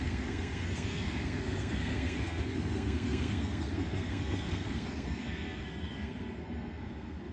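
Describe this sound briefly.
An intermodal freight train rolls past close by, a dense steady rumble and clatter of wheels on rail.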